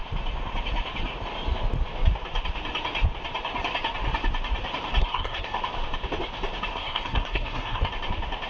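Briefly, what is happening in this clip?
Deccan Queen passenger coach running at speed, heard at its open doorway: a continuous rush of wheel rumble and wind, with irregular sharp clacks as the wheels cross rail joints and points.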